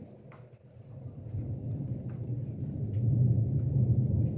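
Thunder rumbling: a deep roll that swells about one and a half seconds in and is loudest near the end. A few light ticks sound above it.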